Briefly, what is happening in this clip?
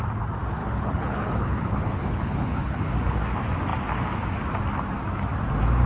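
A 2018 Subaru Outback's engine running at low speed as the car crawls over uneven gravel, with its tyres crunching on loose stones.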